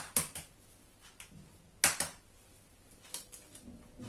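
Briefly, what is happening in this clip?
Sharp clicks and light knocks of eggshells being cracked and handled as eggs are separated into yolks and whites.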